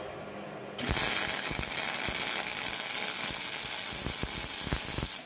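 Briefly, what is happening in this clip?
MIG welding arc crackling as a rebar anchor is welded to a steel base plate.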